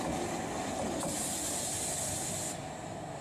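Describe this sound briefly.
Hankai Tramway Mo 501-type tram (car 505) running past.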